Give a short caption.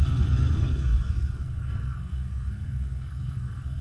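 A stationary sprint car's engine idling with a steady low rumble.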